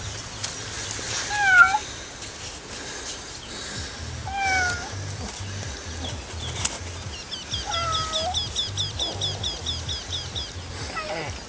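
Cat meowing from inside a tin can its head is stuck in: five falling meows a few seconds apart, the calls of a trapped cat.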